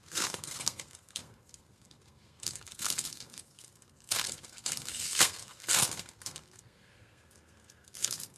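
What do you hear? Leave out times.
Foil trading-card pack wrappers being torn open and crinkled by hand, in short irregular bursts with brief pauses between them.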